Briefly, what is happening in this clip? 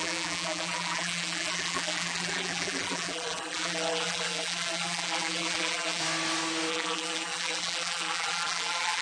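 Several corded electric orbital sanders running together on a fibreglass boat hull, sanding off old antifouling paint. Their motor whine is steady but wavers in pitch as they are pressed on and moved.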